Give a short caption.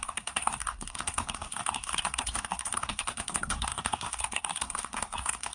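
Fast, continuous typing on a COX Galleon CNC aluminium mechanical keyboard fitted with NovelKeys x Kailh Box Jade thick clicky switches.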